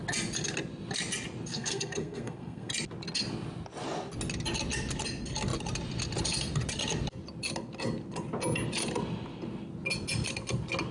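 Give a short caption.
Wrench tightening the nuts and lock washers on the studs that hold a pneumatic actuator to its mounting bracket: a string of irregular metal clicks and scrapes.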